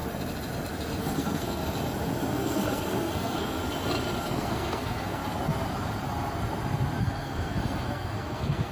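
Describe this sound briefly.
Hi-rail pickup truck rolling past on the rails, a steady rumble from its engine and wheels on the track that grows as it nears. A few sharp clicks come as it goes by.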